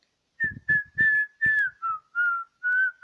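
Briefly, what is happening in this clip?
Someone whistling a short tune.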